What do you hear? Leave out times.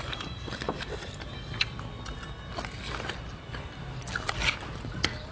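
Close-up chewing and mouth sounds of a man eating spicy meatballs, with scattered light clicks of a metal spoon and fork against a plastic plate.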